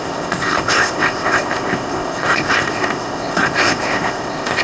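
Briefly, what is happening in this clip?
A string of irregular sharp clicks and knocks of objects being handled.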